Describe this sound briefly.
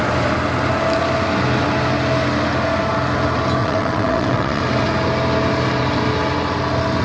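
Solis Yanmar tractor running under load with its PTO-driven sugarcane trash shredder (pala cutter) spinning and chopping dry cane leaves. It makes a steady mechanical drone with a held whine that fades slowly as the tractor moves away.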